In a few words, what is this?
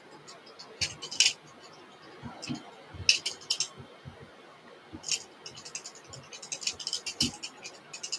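floss handling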